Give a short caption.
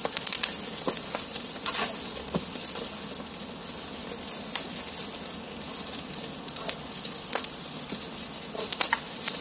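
Wood campfire crackling.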